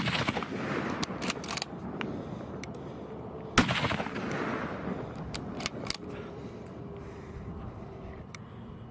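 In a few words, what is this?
gunshot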